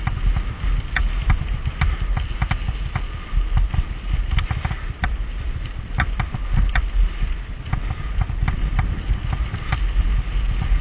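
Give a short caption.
Mountain bike riding over a gravel forest trail, heard through a bike- or body-mounted camera: wind rumbling on the microphone, tyre noise on the gravel and frequent sharp clicks and rattles from the bike and loose stones.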